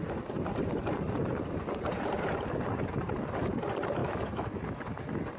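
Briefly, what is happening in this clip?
Wind buffeting the microphone while mountain-bike tyres crunch over a gravel track, with frequent small knocks and rattles as the bike rolls over stones.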